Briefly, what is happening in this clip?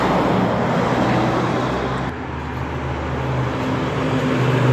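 Street traffic noise as a heavy truck passes.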